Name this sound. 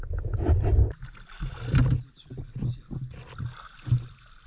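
water splashing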